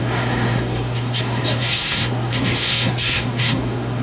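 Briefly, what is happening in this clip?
Metal telescope tripod legs being handled and slid through their clamps: a series of short scraping, rubbing sounds.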